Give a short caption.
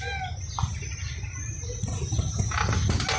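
Calico cat meowing faintly several times, in short calls that rise and fall in pitch, with a few faint clicks between them.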